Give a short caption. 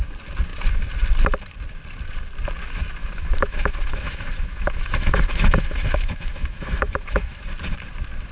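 Mountain bike riding fast down a dirt singletrack: a steady rumble of tyres on the trail and wind buffeting the GoPro microphone, with frequent knocks and rattles from the bike over the rough ground.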